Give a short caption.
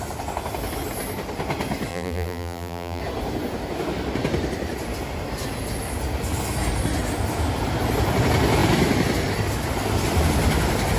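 Freight train of autorack cars rolling past on the rails.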